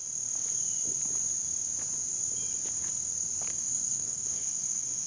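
Steady high-pitched insect chorus, one unbroken trill, with a few faint rustles of footsteps through undergrowth.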